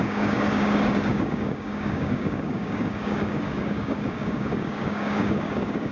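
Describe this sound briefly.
Diesel engine of a fire service aerial ladder platform running steadily at raised revs to power the boom, with a constant droning hum.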